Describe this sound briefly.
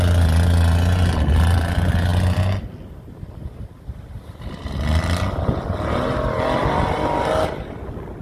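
Nissan Patrol K160's engine running low.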